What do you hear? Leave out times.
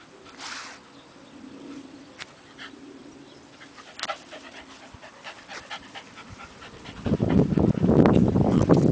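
Cavalier King Charles spaniel panting steadily, a sign the owner reads as the dog being hot, with a few scattered clicks.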